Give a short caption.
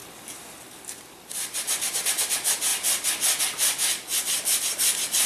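Balsa wood sanded by hand on a sandpaper block, bevelling the wing halves' root joint for dihedral.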